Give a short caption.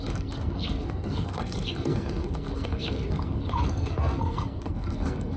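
Leather harness strap being worked through a metal buckle on a pony's harness saddle: scattered faint clicks and taps of buckle and fittings.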